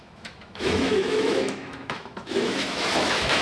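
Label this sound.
roof rack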